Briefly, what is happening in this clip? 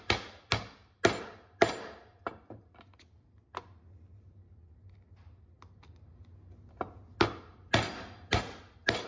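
A metal rivet-setting tool struck again and again with a maul, setting copper rivets through the leather of a hammer loop.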